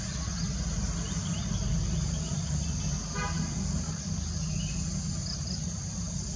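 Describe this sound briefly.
Steady high-pitched insect chorus with a low rumble underneath.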